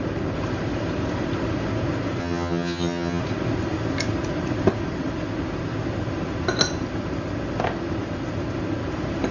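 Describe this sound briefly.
A steady low hum of kitchen background noise.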